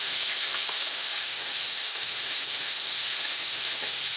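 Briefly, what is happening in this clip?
Whole fish frying in hot oil in a metal wok: a steady sizzle, with the scrape of a spatula as the fish are turned.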